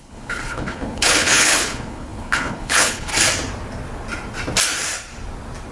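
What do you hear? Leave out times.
Cordless drill-driver spinning out transmission oil pan bolts in several short bursts. The bolts were already broken loose.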